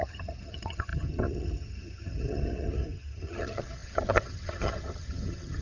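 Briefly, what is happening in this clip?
Underwater sound picked up by an action camera while snorkelling.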